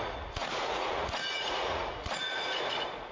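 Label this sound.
pistol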